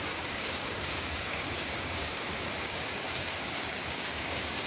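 Steady rain, eased a little, falling on a cobblestone street as an even hiss with a low rumble beneath.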